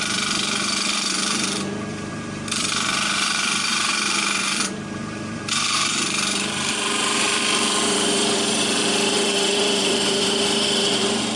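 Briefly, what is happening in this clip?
A few sharp knocks.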